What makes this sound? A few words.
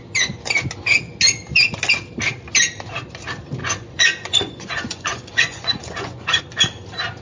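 running water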